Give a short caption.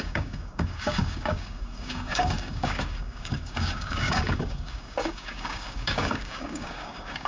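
Split firewood pieces clunking and knocking against each other as they are pulled from a stacked woodpile and gathered into an armload, in an irregular series of wooden knocks, a few of them louder.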